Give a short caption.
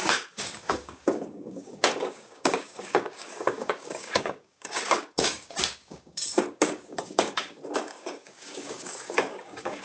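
CCM Ribcor Trigger 7 Pro hockey stick blade working pucks on plastic dryland shooting tiles: rapid clattering clicks and knocks of blade and puck on the tiles, with the snaps of shots.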